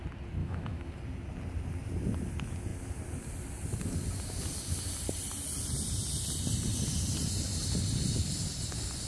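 Freight cars of a Norfolk Southern train rolling past: a steady low rumble of wheels on rail with a few faint clicks, and a hiss that builds about halfway through.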